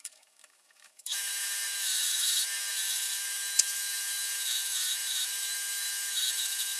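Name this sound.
belt sander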